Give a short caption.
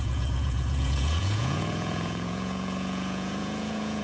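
Dodge Challenger SRT Demon's supercharged 6.2-litre Hemi V8 idling.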